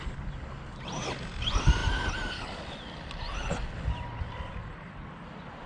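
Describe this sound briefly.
ARRMA Big Rock 3S RC monster truck driving over grass, its electric motor running with pitch glides as the throttle changes.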